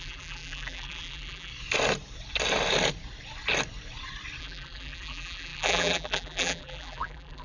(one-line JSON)
{"title": "wasserorchester, wassereimer befüllen", "description": "befüllen eines Wassereimers für das H2Orchester\nweitere Informationen unter", "latitude": "52.43", "longitude": "10.80", "altitude": "62", "timezone": "GMT+1"}